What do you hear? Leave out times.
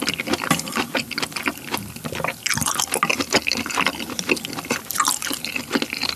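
Close-miked eating of bacon in a cream sauce: wet chewing and slurping of the sauce, with many small irregular mouth clicks.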